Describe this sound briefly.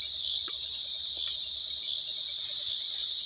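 Crickets chirping in a steady, high-pitched night chorus.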